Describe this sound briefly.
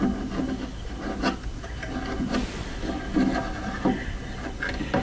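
Close, irregular rubbing and rustling handling noise, with a few sharp clicks scattered through, as hands work a thin hookup wire against a dollhouse wall.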